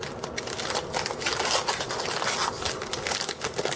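Foil wrapper of a Panini Contenders Optic football card pack being torn open and peeled back by hand: a dense, irregular run of crinkling and crackling.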